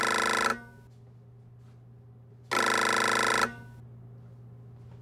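Push-button desk telephone ringing: two rings, each about a second long, about two seconds apart.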